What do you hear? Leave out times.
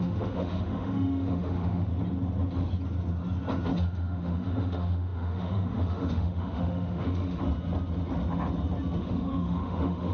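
Hiroshima Electric Railway 1000-series (Green Mover LEX) low-floor tram running, with a steady rumble of wheels on rail and occasional clicks.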